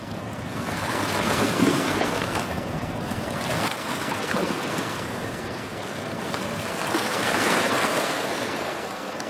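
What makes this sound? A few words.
river rapids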